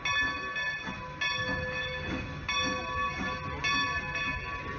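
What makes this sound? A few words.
locomotive bell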